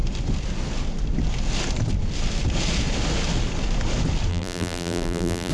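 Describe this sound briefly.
Hurricane-force wind and rain buffeting a car, heard from inside the cabin as a heavy, gusting rumble.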